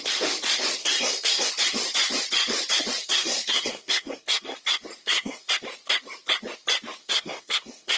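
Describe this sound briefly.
Bhastrika pranayama (bellows breath).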